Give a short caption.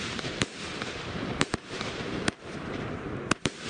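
Pyromax Volta, a 19-shot 30 mm fireworks battery, firing shot after shot.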